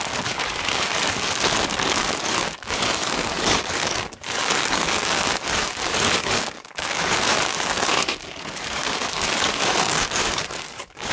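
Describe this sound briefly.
Scratchy rubbing of wooden intarsia pieces worked by hand, in uneven bursts.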